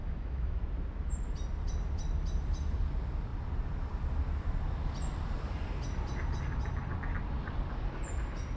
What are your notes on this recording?
Location: Wellness city of Bad Berka, Thuringia State, Germany. *Binaural sound is intended for playback on headphones so please use one for spatial immersion.